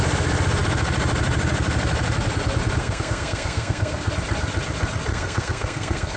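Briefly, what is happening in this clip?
A small fishing boat's engine running with a steady, fast-pulsing low rumble.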